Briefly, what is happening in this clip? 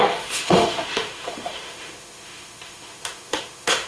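Kitchen items handled on a countertop: spice jars and a small glass bowl picked up and set down, giving scattered knocks and clinks at irregular intervals.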